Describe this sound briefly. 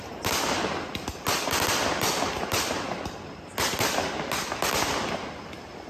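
Aerial fireworks bursting overhead in quick succession.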